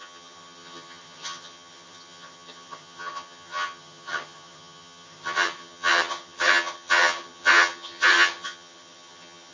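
Hand screwdriver driving a screw into a radiator's mounting hole: a few light clicks, then a quick run of about six short scraping strokes, about two a second, as the screw is turned in.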